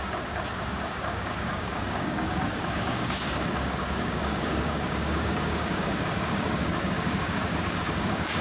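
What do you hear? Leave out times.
Heavy diesel engine running steadily.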